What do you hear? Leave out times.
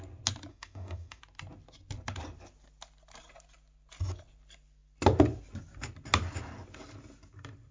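LEGO Technic plastic parts clicking and knocking as pins and beams are handled and pressed onto a model car chassis: irregular sharp clicks and taps in clusters.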